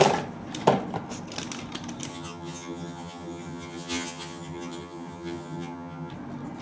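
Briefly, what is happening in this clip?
Mostly quiet with a low steady hum. A few short spells of faint clicking and rustling come from spices being sprinkled over dry puffed rice in a steel bowl.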